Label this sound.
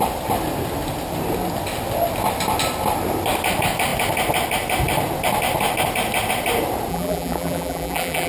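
airsoft gun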